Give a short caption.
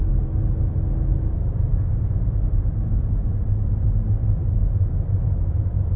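Steady low rumble of driving noise, engine and tyres on the road, heard from inside a van's cabin while it cruises along.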